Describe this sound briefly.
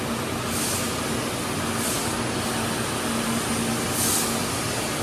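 Factory machinery noise.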